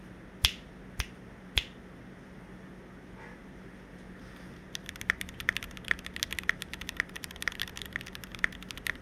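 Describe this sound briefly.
Mechanical keyboard being typed on: an Ajazz AC067 with an aluminium plate, lightly lubed SP-Star Sacramento switches and ABS Cherry-profile keycaps.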